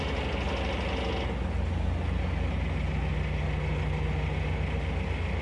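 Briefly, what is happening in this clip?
Narrowboat engine running steadily as the boat moves slowly forward, with a low, even hum.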